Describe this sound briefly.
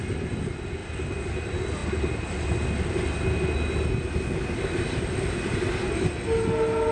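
Trains passing close at speed: a steady, loud rumble of wheels and locomotive as a WDP4 diesel goes by.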